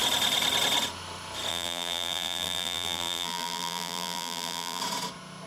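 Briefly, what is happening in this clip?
Sycamore spinning on a wood lathe with the turner's work held against it.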